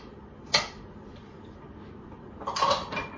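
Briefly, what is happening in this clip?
Kitchen knife chopping carrots on a wooden chopping board.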